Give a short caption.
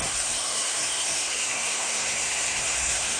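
Compressed-air blast hissing steadily from the CNC mill's nozzles onto the tap as it threads holes in the cast iron plate.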